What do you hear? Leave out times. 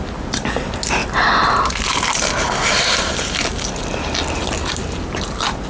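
Close, quiet crunching and chewing of crispy BBQ Golden Olive fried chicken: teeth breaking through the fried crust, with many small crackles as it is chewed.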